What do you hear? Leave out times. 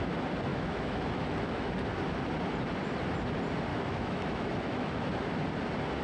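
Steady rush of water pouring over a concrete dam spillway and churning through the outflow channel below.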